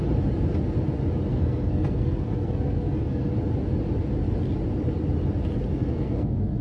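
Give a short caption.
Steady rumble of an Airbus A321's jet engines and rushing airflow, heard inside the cabin at a window seat over the wing on approach to land, with a faint steady engine whine.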